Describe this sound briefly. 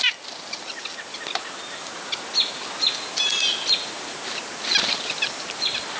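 White-breasted nuthatches giving short nasal calls, mixed with other birds chirping.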